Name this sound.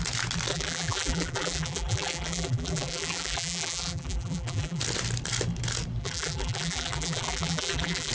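foil wrapper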